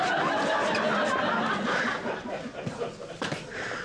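Studio audience laughing, loudest at first and fading over a few seconds. A single sharp knock comes about three seconds in.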